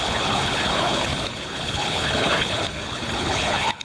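Steady rush of falling, splashing water mixed with the talk of many people nearby. The noise drops sharply just before the end.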